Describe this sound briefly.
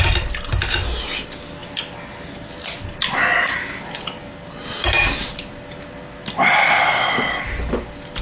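Tabletop clatter: chopsticks and kitchen scissors clicking and knocking against plates as sticky seaweed is pulled apart and snipped.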